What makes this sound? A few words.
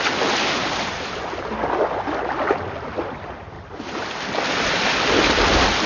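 ocean waves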